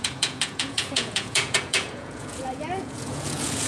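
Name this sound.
door knock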